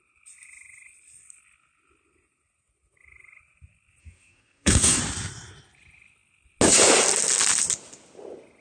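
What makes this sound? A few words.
firework mortar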